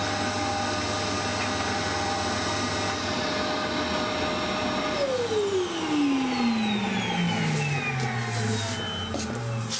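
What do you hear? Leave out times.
A dust extractor switches on abruptly and runs steadily; it is started by a reed switch when the saw's blast gate is opened.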